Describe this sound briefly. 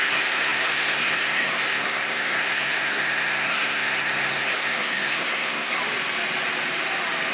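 Beach stroke sander running.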